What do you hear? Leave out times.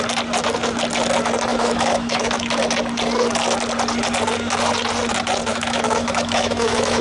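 Syma toy remote-control jet ski's water-jet drive spraying and splashing as it runs around a small pool.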